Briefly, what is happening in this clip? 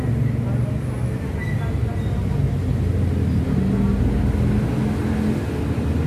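A muffled voice reciting a prayer over a steady low rumble.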